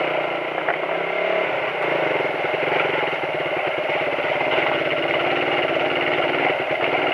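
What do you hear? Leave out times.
Suzuki motorcycle engine running steadily as the bike is ridden over a rocky, puddled dirt track.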